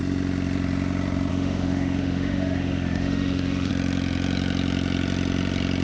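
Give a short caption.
2015 Suzuki GSX-R600's 599cc inline-four running through an M4 aftermarket exhaust, idling steadily.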